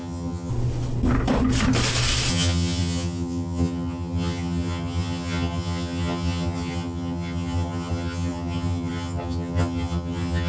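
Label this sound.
plastic bucket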